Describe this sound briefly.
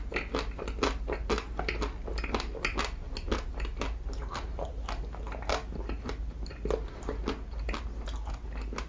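Close-miked biting and chewing of a chocolate-coated ice cream bar.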